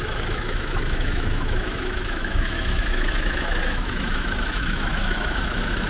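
Street background dominated by a steady low vehicle engine rumble, with a faint steady whine coming in about two seconds in.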